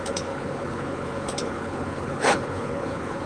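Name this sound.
computer mouse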